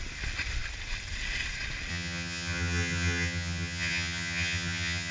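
Skis sliding over packed snow, a faint hiss that swells twice, with a low wind rumble underneath.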